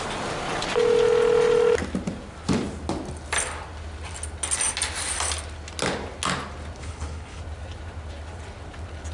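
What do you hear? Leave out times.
A mobile phone's last keypad tone.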